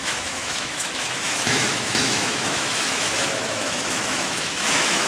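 Steady shuffling rush of many feet dragged along a stone church floor: the float's bearers (costaleros) moving the paso forward in short sliding steps. It grows louder a little under one and a half seconds in.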